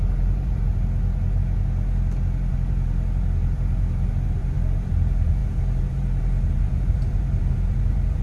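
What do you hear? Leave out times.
Steady low hum and rumble of a double-decker bus's engine and running gear, heard from inside on the upper deck.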